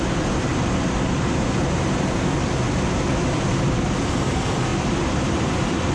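Steady rush of air streaming past a glider's cockpit and canopy in unpowered flight, an even, unbroken noise.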